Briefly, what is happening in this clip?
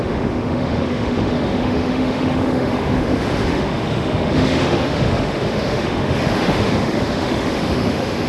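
A car driving along: steady road and wind rush over a low engine hum.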